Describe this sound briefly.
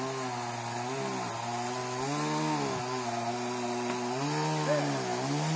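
Gasoline chainsaw cutting into a large oak trunk during felling.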